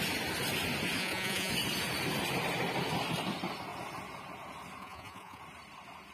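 Empty BOXN open steel freight wagons rattling and rumbling past at high speed, their wheels running hard on the rails. The tail of the train passes about three seconds in, and the noise then fades steadily as the train draws away.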